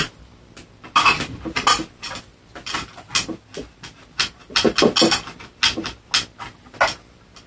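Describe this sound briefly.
Small metal blades on a robotic mower's cutting disc clicking and rattling against the plastic disc as they are wiggled by hand, with a screwdriver working the blade screws. This frees a blade that its screw had pinched. Irregular clicks and short clattering runs, a few louder than the rest.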